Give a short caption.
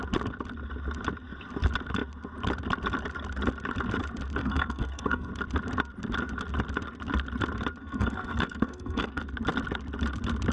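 Mountain bike riding fast down a rough, leaf-covered forest trail: a steady deep rumble of wind and tyres on the ground, with constant rattles and knocks from bumps.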